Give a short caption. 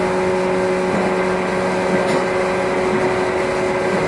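Running sound inside a JR 115 series EMU motor car (KuMoHa 115-302): steady traction-motor and gear whine over wheel-on-rail noise.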